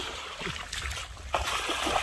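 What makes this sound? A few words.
water splashing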